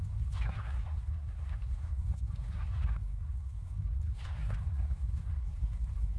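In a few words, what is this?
water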